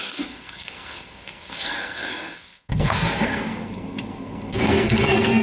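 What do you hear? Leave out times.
Drink being poured into a glass and glassware handled: several separate bursts of pouring liquid and a few sharp glass clinks.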